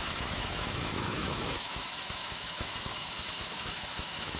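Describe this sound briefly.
Sawmill's vertical band saw running with a steady high-pitched whine, its blade ripping through wooden planks in long cuts broken by several short pauses as each board is fed.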